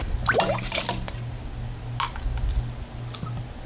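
Plastic squeeze bottle of diluted tie-dye being squeezed, with faint squishing and dripping, a brief squeak and a few small clicks, over a low steady hum.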